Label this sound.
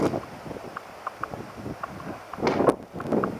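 handling noise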